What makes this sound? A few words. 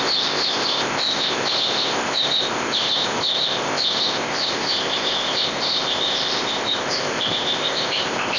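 chick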